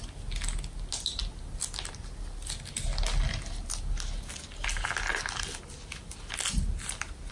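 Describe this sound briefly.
Plastic piping bag crinkling as it is squeezed, with irregular crackling and crunching as the foam beads inside are pushed out into sticky glue.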